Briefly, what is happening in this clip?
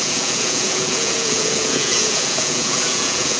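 Steady rush of flowing stream water, an even hiss with no breaks.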